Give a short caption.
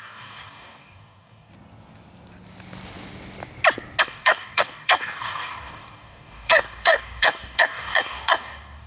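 Hen turkey yelps imitated on a hand-held, mouth-blown turkey call.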